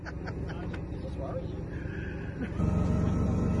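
A four-wheel-drive's engine idling steadily, louder from about three seconds in.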